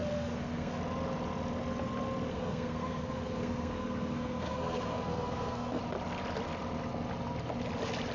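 Boat engine running steadily as a hooked coho salmon is played to the side of the boat. From about halfway on come short sharp splashes as the fish thrashes at the surface.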